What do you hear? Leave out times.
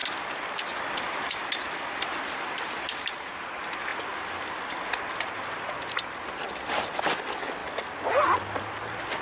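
A freight train rolling away over station tracks and points.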